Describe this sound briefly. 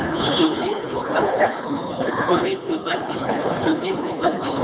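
Audience chatter: many people talking at once, a steady, overlapping murmur of voices with no single voice standing out.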